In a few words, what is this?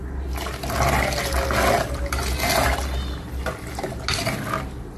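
pouring water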